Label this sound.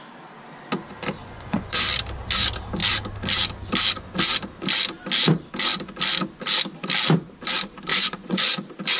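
ratchet wrench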